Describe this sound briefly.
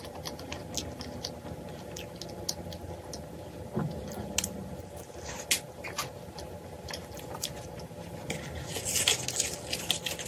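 Close-up chewing and crunching of a crispy croquant choux cream puff.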